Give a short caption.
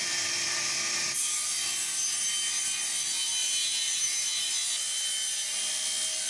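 Table saw running and ripping long thin wooden strips as they are pushed along the fence, a steady loud blade-through-wood sound.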